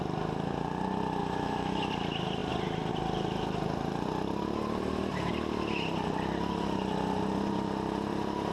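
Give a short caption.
Go-kart engine heard from on board, revving up and down as the kart drives through corners, with brief tyre squeals.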